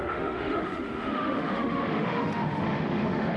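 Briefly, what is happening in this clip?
Saab SK 37 Viggen's Volvo RM8 turbofan passing on a low-power 'whisper pass'.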